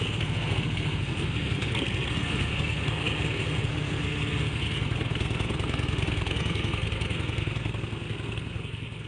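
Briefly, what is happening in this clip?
Harley-Davidson Electra Glide sidecar rig's V-twin engine (1340 cc Evolution) running at road speed, heard through a fish-tail silencer.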